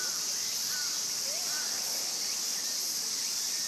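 Steady high-pitched chorus of insects, with a short chirping call repeating about once a second over it.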